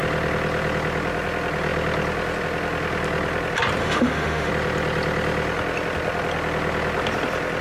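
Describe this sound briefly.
Caterpillar 428D backhoe loader's four-cylinder diesel engine running steadily under hydraulic load as the backhoe digs. A few sharp knocks come from the bucket and arm.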